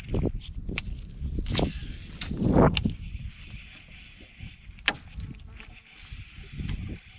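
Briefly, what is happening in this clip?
Wind rumbling on the microphone aboard a small boat.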